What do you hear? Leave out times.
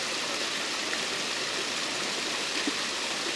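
Small waterfall pouring onto rocks and splashing into a pool, a steady rushing hiss.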